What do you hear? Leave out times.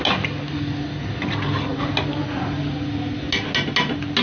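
Water poured into a pot of curry and stirred with a metal spoon, with a few sharp clinks and knocks of metal on the pot.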